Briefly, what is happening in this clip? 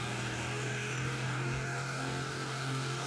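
Modified pulling truck's engine running at full throttle while dragging a weight-transfer sled, holding a steady high pitch.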